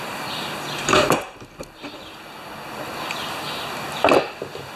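Sharp wooden knocks from handling on a workbench: a quick double knock about a second in and a single knock about four seconds in, over a faint steady hiss.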